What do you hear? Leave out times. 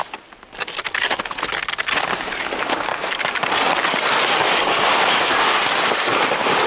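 Gear being packed into a plastic pulk sled: nylon bags rustling and crinkling, with many sharp clicks and knocks of plastic and hooks as a cargo net is stretched over the load.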